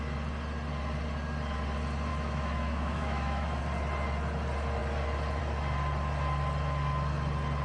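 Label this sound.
tractor engine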